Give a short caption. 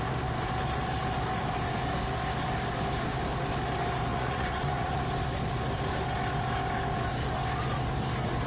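Class 37 diesel locomotive working steadily under power, heard through a coach's open droplight window.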